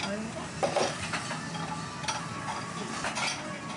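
Cutlery clinking against a bowl of ramen during eating: a few light, scattered clinks over steady background noise.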